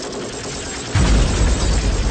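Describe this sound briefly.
Long rapid bursts of automatic machine-gun fire, broken by short pauses.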